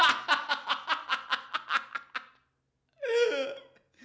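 A man laughing hard: a quick run of ha-ha bursts, about five a second, that fades out after two and a half seconds, followed by one short vocal sound near the end.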